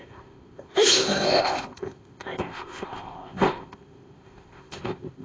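A person coughing: one loud, breathy cough about a second in, followed by several short, fainter sounds.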